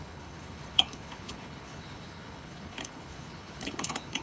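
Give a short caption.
Light metallic clicks and clinks of hand tools working on a stern drive.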